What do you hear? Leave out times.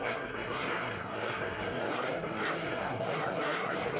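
Saab JAS 39 Gripen C fighter's single Volvo RM12 turbofan engine, a loud, steady jet noise as the jet flies past and climbs away.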